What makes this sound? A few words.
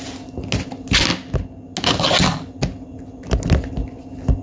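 plastic packaging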